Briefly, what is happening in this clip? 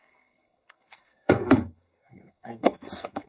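Handling noises as a camera is fitted into a holder and a small foam RC hovercraft is set down on a concrete floor: scattered knocks, clatters and rustles.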